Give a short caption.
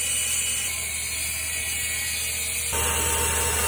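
Husqvarna cut-off saw running and cutting into concrete steps, a steady high-pitched mechanical noise with a strong hiss.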